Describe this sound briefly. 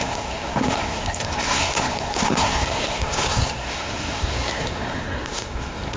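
Footsteps crunching and rustling through dry straw crop residue, irregular steps and crackles.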